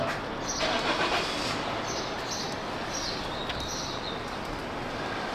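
Street ambience: a steady hum of traffic, with a bird chirping over and over above it, roughly every half second. A brief louder stretch of noise comes about half a second in.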